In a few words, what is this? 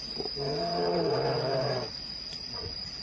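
bear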